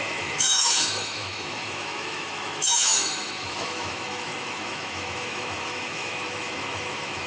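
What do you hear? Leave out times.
Table saw running steadily.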